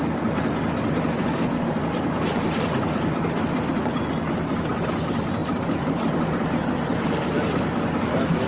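Steady low hum of a small boat's engine running at cruising speed, with water and wind noise around it.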